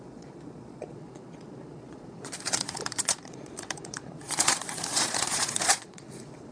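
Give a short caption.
Clear plastic film wrapper of a microwaved burrito crinkling as the burrito is handled.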